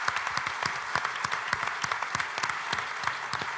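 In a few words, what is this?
applause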